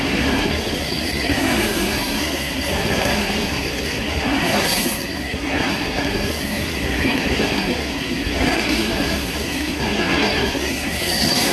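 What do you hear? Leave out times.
Empty ethanol tank cars of a freight train rolling past close by: a steady loud rumble of wheels on rail, with brief high wheel squeals a couple of times.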